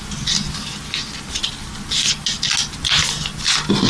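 A square of paper being folded and pressed into a crease by hand: faint, scattered paper rustles and crisp crinkles, the sharpest about three seconds in.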